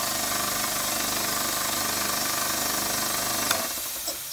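Portable Makita electric air compressor (550 W motor, 1440 rpm) running steadily, then switched off with a click about three and a half seconds in, leaving a fading hiss of escaping air. The hiss is an air leak, which the seller suspects is a leaking gasket.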